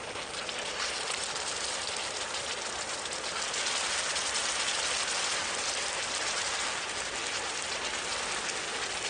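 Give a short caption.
Red-marinated beef short ribs sizzling on a hot cooking surface.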